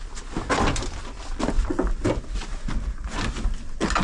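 Footsteps on loose rock and gravel, an irregular run of crunches and knocks with a sharper knock about a second in.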